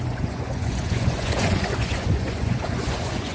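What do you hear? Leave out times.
Wind buffeting the microphone, with choppy sea water lapping below.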